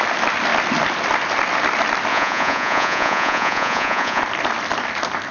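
Audience applauding with steady clapping that dies away near the end.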